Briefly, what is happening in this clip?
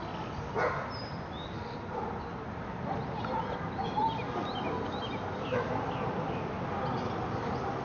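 A dog barking in short single barks, on and off.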